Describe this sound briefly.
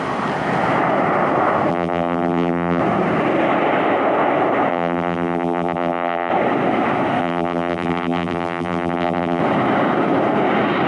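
Distant jet engines of a Boeing 717-231, two Rolls-Royce BR715 turbofans, on landing.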